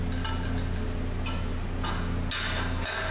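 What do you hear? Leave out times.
Sheet-metal parts of a folding rocket stove clinking and knocking against each other and the steel table as the stove is folded up, in a series of separate sharp metallic knocks at an uneven pace, over a steady low hum.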